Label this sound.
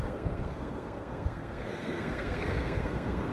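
ocean waves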